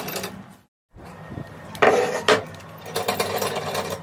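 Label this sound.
wood handling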